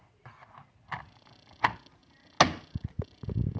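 Plastic clicks and knocks from a Honeywell T4 Pro thermostat body being pushed back onto its wall mounting plate. There are a few separate clicks, the loudest a little past halfway, then a quick cluster of taps and dull thumps near the end.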